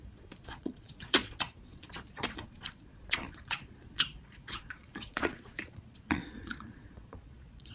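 Close-miked chewing of lo mein noodles: wet mouth clicks and smacks, irregular, a few every second. A short airy rush of breath or slurp comes near the end.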